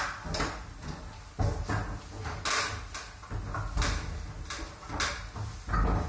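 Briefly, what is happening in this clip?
A climber's hands and climbing shoes striking and scuffing the plastic holds of a plywood bouldering wall.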